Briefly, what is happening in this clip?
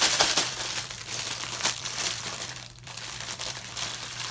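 Parcel wrapping and tape crinkling irregularly as a package is unwrapped by hand, with many small crackles.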